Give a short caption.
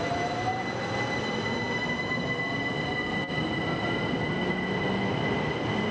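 Southern electric multiple-unit train pulling away from the platform.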